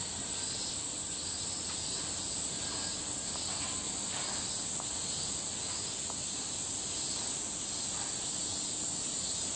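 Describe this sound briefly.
A steady, high-pitched chorus of cicadas singing in the trees.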